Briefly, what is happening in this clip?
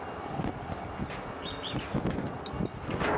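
A man's voice speaking in short snatches.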